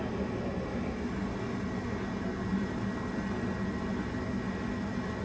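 Steady running noise of the burner on a firing Weil-McLain cast-iron steam boiler: an even rush with a steady low hum and a fainter high whine.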